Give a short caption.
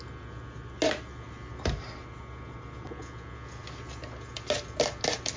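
Sharp clicks and knocks of a kitchen utensil against dishware while yogurt is handled.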